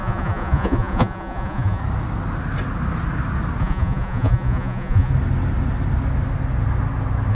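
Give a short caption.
Steady low vehicle rumble outdoors.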